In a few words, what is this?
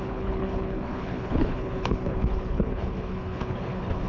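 wind and water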